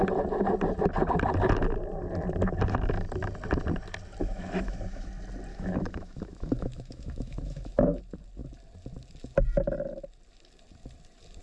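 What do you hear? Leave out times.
Underwater noise on a diving camera.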